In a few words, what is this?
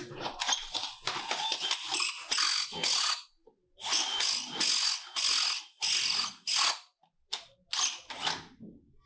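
drill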